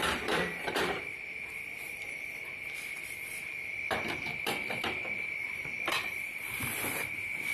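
Metal burner caps of a Prestige four-burner gas stove clinking as they are set into place: a quick run of clicks in the first second, then a few scattered ones. A steady high-pitched whine runs underneath.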